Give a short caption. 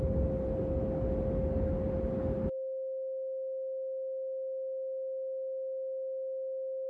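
A single steady, mid-pitched pure sine tone of a frequency-listening track.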